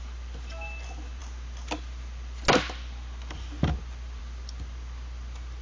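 A few sharp knocks and clicks from handling a rugged Panasonic Toughbook CF-30 laptop during shutdown: three hard taps, the loudest about halfway through, over a steady low electrical hum.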